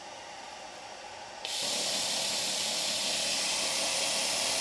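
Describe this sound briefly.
A fan runs steadily, likely the fume extractor.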